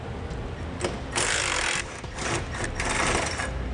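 Cordless impact wrench hammering in two short bursts about a second apart as it backs out the bolts holding the tow bracket to the frame rail.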